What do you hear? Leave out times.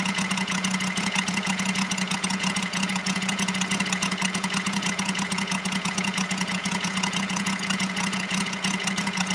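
Moki 150cc five-cylinder radial engine of a large RC model plane idling steadily, its propeller turning.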